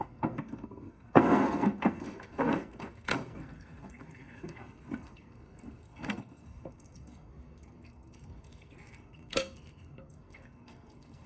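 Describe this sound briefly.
Oil pan of a Dodge T245-A flathead six being pried loose and taken off the engine block.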